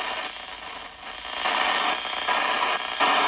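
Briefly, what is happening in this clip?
Icom IC-3200A FM transceiver receiving on the 70 cm band, its speaker giving out a noisy hiss and static held below the radio's narrow audio band.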